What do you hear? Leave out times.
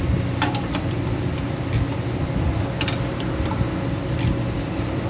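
Scattered sharp metal clicks and clinks of a hand tool turning the bolts of an automatic transmission oil pan, over a steady background hum.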